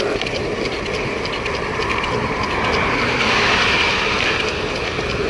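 Skateboard wheels rolling on an asphalt bike path: a steady rumble with frequent light clicks. A car passes, swelling and fading from about three seconds in.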